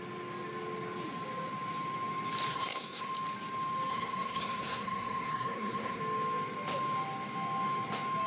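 Automatic car wash heard from inside the car: the hanging cloth strips and water spray swish and slap over the roof and windshield against a steady machine rumble, with a constant high whine. A louder burst of slapping comes about two and a half seconds in.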